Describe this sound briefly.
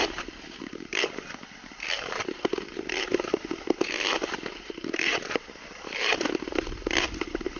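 Ice skate blades scraping and gliding over natural lake ice in a steady run of repeated strokes.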